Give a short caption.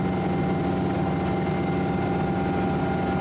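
MerCruiser 470 3.7-litre four-cylinder petrol sterndrive engine running steadily.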